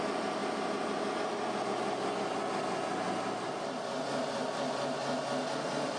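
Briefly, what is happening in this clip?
Radio-controlled scale construction machines running, a dump truck and a Komatsu wheel loader: a steady whirr of electric motors and hydraulic pump, shifting in pitch a few times as they move and lift.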